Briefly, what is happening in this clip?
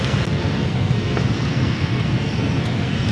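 Steady rush of airflow over a glider's canopy, heard from inside the cockpit in flight.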